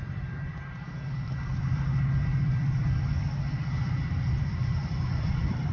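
Train going by with a steady low engine rumble that grows louder about a second in, with faint thin high tones above it.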